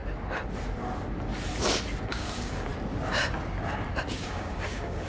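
A woman sniffling and breathing sharply: a few short sniffs over faint room tone, the loudest about one and a half seconds in.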